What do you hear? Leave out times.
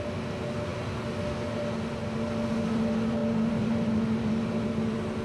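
Airbus A320neo's Pratt & Whitney PW1100G geared turbofan engines running at low taxi power: a steady rush of jet noise with several steady humming tones.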